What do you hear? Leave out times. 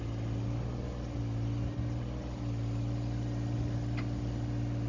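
Takeuchi TB216 mini excavator's diesel engine running at idle.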